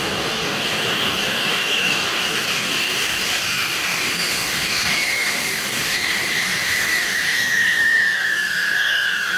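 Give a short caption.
De Havilland Venom's de Havilland Ghost turbojet running on the ground with a steady high whine over its roar.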